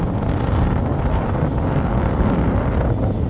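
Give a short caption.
Steady wind rushing over the microphone, mixed with vehicle and road noise from riding in moving traffic.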